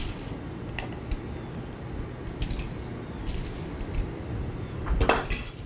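Scattered light clinks and taps of a spoon against a bowl of cookie icing, with a louder burst of clatter about five seconds in.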